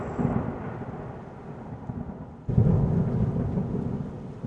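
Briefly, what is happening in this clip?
Thunder rumbling over rain.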